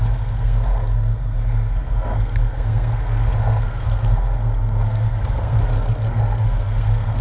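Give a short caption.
Porsche 997's flat-six engine and tyres heard from inside the cabin while driving, a steady low rumble.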